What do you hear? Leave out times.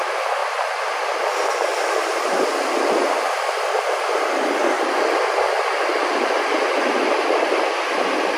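Steady hiss of surf breaking on a beach, an even wash of noise with no distinct events.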